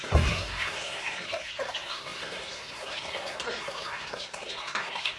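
Kitchen tap water running steadily into the sink, starting with a low thump about half a second in.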